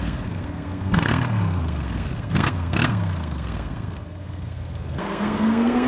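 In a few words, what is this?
car engine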